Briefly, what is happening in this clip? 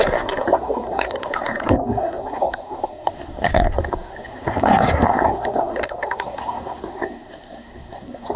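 Divers' exhaust bubbles bubbling and gurgling, heard underwater, in bursts separated by quieter stretches.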